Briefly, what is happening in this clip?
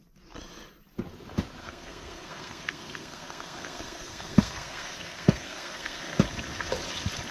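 Diced potatoes sizzling in hot oil in a frying pan.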